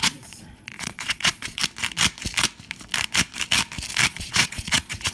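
Pink Himalayan salt grinder being twisted by hand, a rapid run of gritty ratcheting clicks about three to four a second, starting about a second in.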